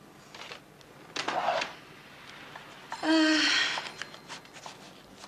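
A woman's brief wordless vocal sound, a short held "mm" or "oh", about three seconds in. A soft rustle comes shortly before it, over quiet room tone.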